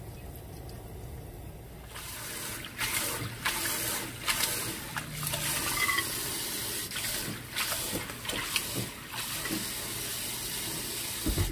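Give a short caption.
Kitchen tap running into a sink, with clicks and knocks of things being handled under the water.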